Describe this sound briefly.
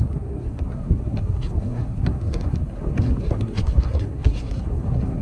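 Wind buffeting the microphone over water sloshing against a kayak hull, a continuous uneven low rumble, with scattered sharp clicks and taps.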